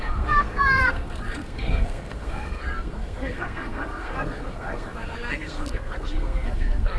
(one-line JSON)
{"title": "Düsseldorf, am Schürberg, Schlittenhang - düsseldorf, am schürberg, schlittenhang", "date": "2009-01-12 16:32:00", "description": "Ein Sonntag im Winter, mittags am prominenten Rodelhang der Region, grösseres Volksaufkommen am zentralen Abfahrtshügel\nsoundmap nrw - topographic field recordings, listen to the people", "latitude": "51.27", "longitude": "6.86", "altitude": "97", "timezone": "Europe/Berlin"}